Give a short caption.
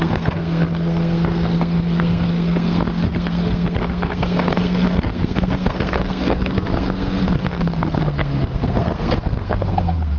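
Race car's engine heard from inside the cabin under hard acceleration.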